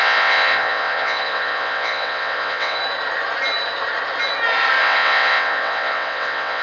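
Model train sound decoder playing a diesel locomotive horn through a small onboard speaker: two blasts about a second long, one at the start and one about four and a half seconds in. Between the blasts come evenly spaced ringing strikes about every three-quarters of a second, like a locomotive bell.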